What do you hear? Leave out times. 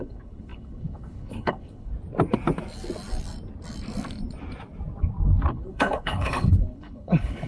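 Fishing tackle and gear clicking and knocking in a small wooden boat.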